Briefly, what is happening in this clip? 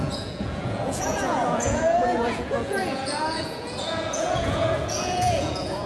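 A basketball bouncing on a hardwood gym floor, with sneakers squeaking.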